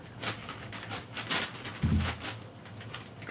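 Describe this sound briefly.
Small dogs scuffling in play on a tiled floor.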